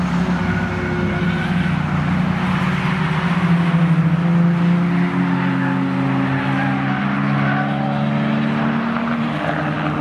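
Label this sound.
car engine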